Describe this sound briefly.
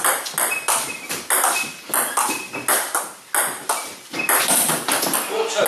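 Table tennis rally on a Cornilleau 740 table: the ball clicks back and forth off the bats and the table top in a quick, even rhythm.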